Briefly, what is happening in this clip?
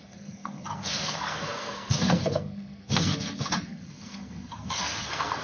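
Vertical form-fill-seal packing machine running while it bags grain: a steady motor hum.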